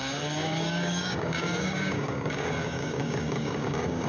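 Dirt bike engine revving hard as the motorcycle launches from the start line and accelerates away, its pitch gliding up and down in the first two seconds before the engine note fades into a rushing noise.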